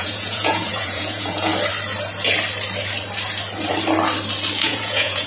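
Chopped onions, garlic and ginger sizzling steadily in oil in a clay pot as they are sautéed, with a wooden spoon stirring and scraping through them against the clay.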